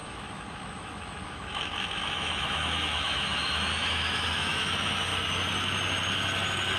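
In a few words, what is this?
truck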